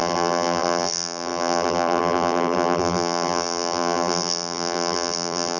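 Steady, dense mechanical workshop noise with a constant hum running under it, dipping briefly just under one and a half seconds in.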